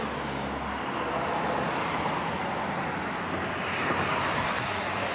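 Cars driving past on a race track straight: a steady rushing noise that swells about three and a half seconds in as a first-generation Honda Insight hybrid passes close by.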